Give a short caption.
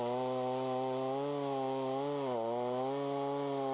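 Two-stroke Stihl chainsaw held at high revs while cutting through a eucalyptus trunk.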